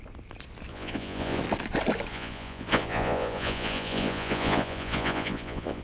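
Rustling and crackling of cold winter clothing and hands moving close to the microphone, with scattered sharp clicks; the sharpest click comes about two and a half seconds in.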